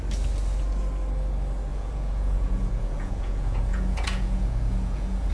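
A steady low rumbling drone whose deeper tones shift every half second or so, with a few faint clicks about three and a half seconds in and again near the end.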